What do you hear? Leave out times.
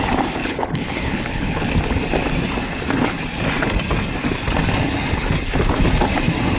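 Yeti SB5 full-suspension mountain bike riding fast down a dirt singletrack: tyres running over the dirt with a steady rush and the bike rattling and clicking over bumps.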